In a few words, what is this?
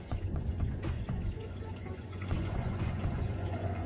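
liquid pouring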